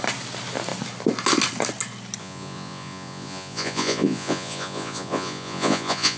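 Hollow plastic stacking rings of a Fisher-Price ring-stacking toy clacking against each other and the plastic post as a baby handles them. Scattered light knocks and clicks come in clusters, with a quieter spell about two and a half seconds in.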